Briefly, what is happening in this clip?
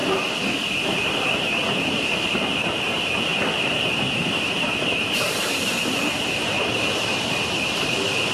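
Steam-hauled passenger coaches rolling slowly along the platform amid hissing steam.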